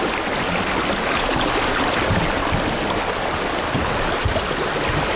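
Strong, fast river current rushing over rocks and splashing against a kayak, with a short knock about four and a half seconds in.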